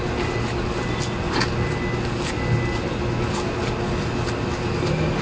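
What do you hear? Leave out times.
Hands squeezing and working sticky flour dough in a glass bowl.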